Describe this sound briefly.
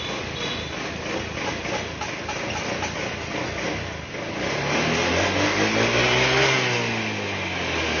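A motor vehicle engine over a steady noise of traffic.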